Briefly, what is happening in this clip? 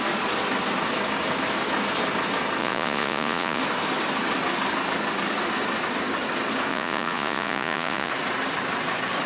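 Steady mechanical running noise with a couple of brief knocks.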